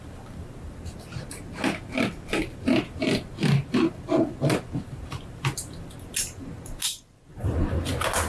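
Fabric marker scratching across fabric along a quilting ruler in a run of quick short strokes, about three a second, then a few more scratches and a sharp click.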